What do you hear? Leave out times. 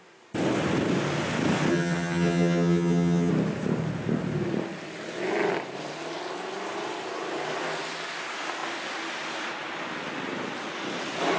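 Mercedes SLS AMG's 6.2-litre V8 revved hard while standing: a long series of sharp throttle blips, each falling away quickly.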